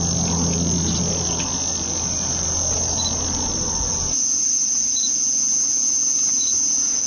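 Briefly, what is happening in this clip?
Continuous high-pitched shrilling of an insect chorus in dry bush.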